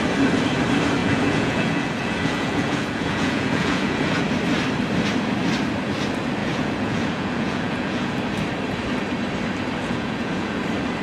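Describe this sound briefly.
Freight train cars, mostly tank cars, rolling past at steady speed: a continuous rumble with wheels clicking over rail joints.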